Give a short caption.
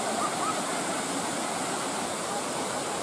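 Steady rush of a cascading waterfall: water pouring over stepped rock ledges into pools and a stream.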